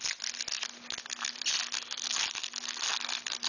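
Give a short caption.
Crinkling and crackling of O-Pee-Chee hockey card pack wrappers handled by hand: a dense run of small crackles and rustles.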